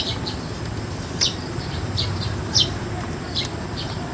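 A small bird chirping again and again: short, high chirps that slide downward, about one or two a second, over a steady low background rumble.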